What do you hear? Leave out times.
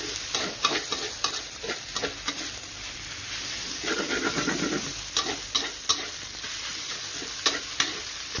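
Metal spatula scraping and tossing glass noodles, minced pork and cabbage around a wok over a steady frying sizzle.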